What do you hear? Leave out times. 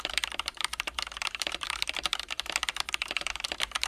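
Typing on a TM680 mechanical keyboard in its stock, unmodded build: Akko CS Rose Red switches on an aluminium plate, plate-mounted stabilizers and Cherry-profile keycaps.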